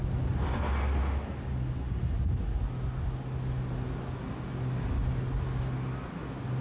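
A diesel engine of demolition machinery running steadily with a low hum and rumble, and a brief hiss about half a second in.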